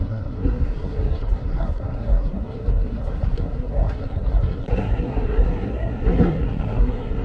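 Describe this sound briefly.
KiHa 54 diesel railcar running along the line, heard from inside the car: a steady low engine drone and rumble.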